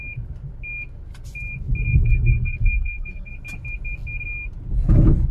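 Car parking-sensor beeper sounding a warning as the car nears an obstacle: three separate beeps, then a quickening run of about five beeps a second that stops about four and a half seconds in. Under it is the low rumble of the engine and tyres on gravel, with a short thump near the end.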